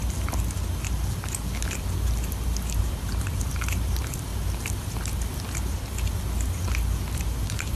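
A cat licking its paw: faint, irregular wet clicks of the tongue, a few a second, over a low steady hum.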